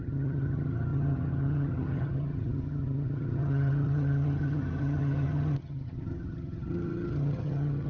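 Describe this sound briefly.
Off-road vehicle engine running steadily while riding a grassy trail.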